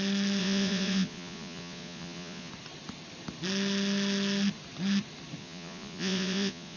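iPhone vibration motor buzzing in four pulses as a custom vibration pattern is recorded by holding a finger on the screen: two long buzzes of about a second each, then a short one and a medium one. Each buzz is a steady hum that starts and stops sharply.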